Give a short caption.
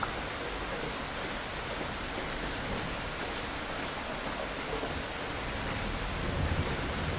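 Steady rain.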